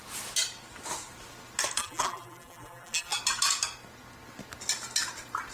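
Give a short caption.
A stirrer clinking and tapping against small cups of water as they are stirred one after another, mixing in pH indicator drops; scattered short clicks with quiet gaps between.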